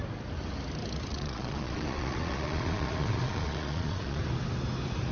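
City street traffic: a steady low engine rumble with vehicles passing, and a brief hiss about half a second in.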